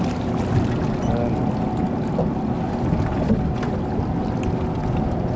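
Boat engine running steadily, with a few light clicks and knocks.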